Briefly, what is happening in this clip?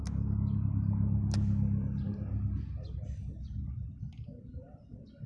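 Engine of a passing vehicle.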